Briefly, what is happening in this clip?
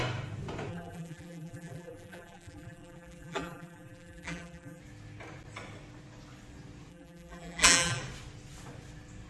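Metal clanks and scrapes from a cast-iron bench vise being worked: a motorcycle's lower fork triple clamp set in the jaws and the vise screw turned with a steel bar. A sharp clank comes early on and a louder ringing clank late on, with lighter knocks between.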